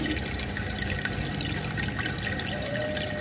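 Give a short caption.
Aquarium filter and air bubbles: a steady trickling, bubbling water sound with fine crackles of bursting bubbles.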